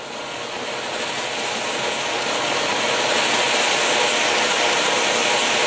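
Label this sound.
firework fountain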